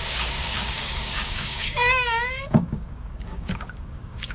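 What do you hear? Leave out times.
Garden hose spray nozzle spraying water into a plastic tub onto a compressed coco coir brick to rehydrate it.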